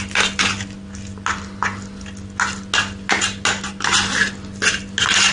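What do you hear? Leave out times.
Metal cutlery scraping and clinking against the inside of an opened tin of tuna as the fish is dug out.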